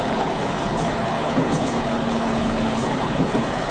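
Diesel limited express train running along the track, heard from inside the cab: a steady rumble of engine and wheels on rail. A faint steady hum comes in for about a second and a half in the middle.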